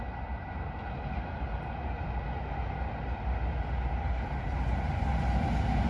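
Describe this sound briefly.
Union Pacific intermodal freight train passing close by at speed.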